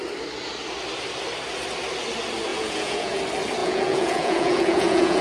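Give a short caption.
Late model stock cars running on a short oval track.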